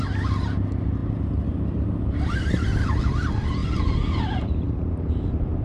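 Spinning reel's drag buzzing in two stretches, briefly at the start and again from about two and a half seconds in, its pitch wavering up and down as a hooked largemouth bass pulls line. A steady low hum runs underneath.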